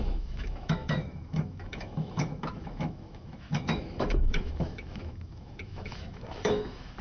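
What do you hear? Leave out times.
Irregular clinks, clicks and knocks as a socket wrench and a wooden block are handled against a riding mower's blade and deck while the blade nut is fitted and tightened.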